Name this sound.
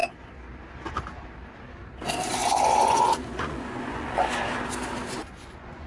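water pouring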